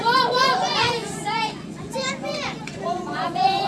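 Several voices shouting and calling over each other during a football game, high-pitched and overlapping throughout.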